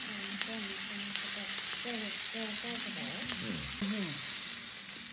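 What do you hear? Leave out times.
Slices of venison sizzling on a hot griddle plate.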